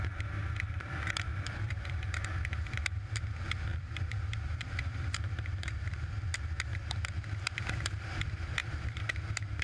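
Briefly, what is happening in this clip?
Snowmobile engine running at speed, its pitch rising and falling with the throttle over a deep steady rumble, with frequent sharp ticks and knocks mixed in.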